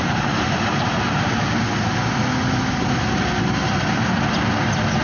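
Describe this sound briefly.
Diesel dump truck engines running steadily while a truck tips a load of soil.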